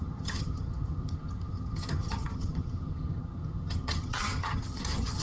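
Hands opening a trading-card pack box and handling the cards and packaging inside: a few scattered light clicks and rustles, spaced a second or two apart.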